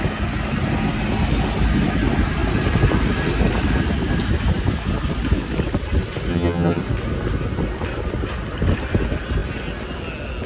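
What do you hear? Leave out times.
Wind buffeting a moving phone microphone during a bicycle ride, a steady gusty rush heaviest in the low end.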